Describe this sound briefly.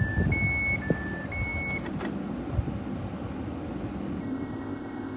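Door warning signals of a suburban electric multiple unit.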